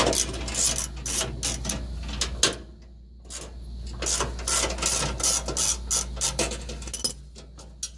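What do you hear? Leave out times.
Hand ratchet wrench clicking in quick runs while backing out skid-plate bolts.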